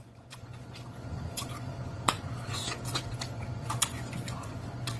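Close-miked chewing: wet mouth clicks and smacks as a man bites and chews food, over a low steady hum.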